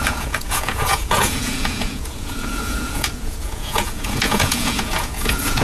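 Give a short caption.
Irregular clicks, knocks and scraping of hands working a stiff power cord through the plastic case of an Atari 410 cassette recorder, with plastic and cord rubbing against each other.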